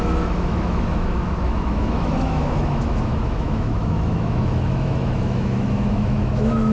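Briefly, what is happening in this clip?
Race car's engine heard from inside the cabin at full throttle.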